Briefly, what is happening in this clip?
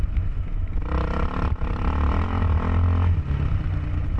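Dirt bike engine revving up and falling off again and again as it is ridden hard over rough ground, with heavy wind rumble on the microphone.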